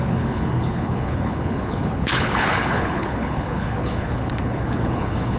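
A starter's pistol fires once, about two seconds in, a sharp crack with a short echo, starting the race. Steady background noise runs under it.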